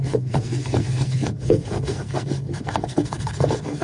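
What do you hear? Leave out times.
Dry cloth rubbing over the wooden case of an old mantel clock, buffing off dried wax: a continuous rustle with scattered light knocks.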